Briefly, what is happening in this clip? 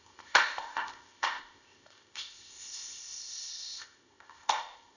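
Handling noises of a bottle of alcohol and small gun parts.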